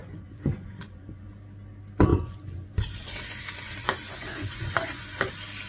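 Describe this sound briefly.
Diced meat sizzling in a hot stainless steel pot.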